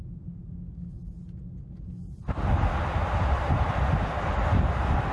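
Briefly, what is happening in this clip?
Audi Q8 TFSI e plug-in hybrid SUV driving, heard as tyre, wind and road rumble in a string of cut-together shots.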